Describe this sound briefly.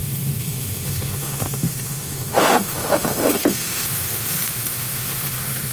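Beef tenderloin steaks and mushrooms sizzling in a hot cast-iron skillet, a steady hiss with sharp pops and clicks now and then.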